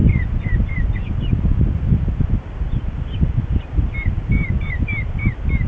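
Falcon chicks giving faint begging calls while being fed in the nest box: two runs of short, down-slurred chirps, about three a second, over a low rumble.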